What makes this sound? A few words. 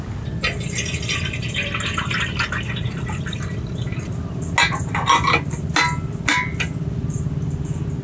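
gas stove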